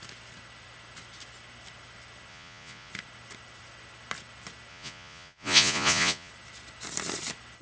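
A tarot deck being shuffled by hand: scattered light clicks of cards for most of the time, then two louder bursts of rapid card flicking, one about five and a half seconds in and a shorter one about a second later.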